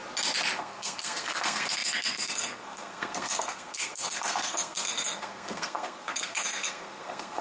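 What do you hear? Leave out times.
Pencils and paintbrushes clattering on a wooden parquet floor as a hooded crow pulls them out of a fabric pencil case with its beak and drops them.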